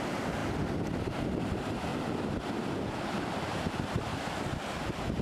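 Ocean surf breaking and washing up a sandy beach in a steady rush, with wind buffeting the microphone as a low rumble.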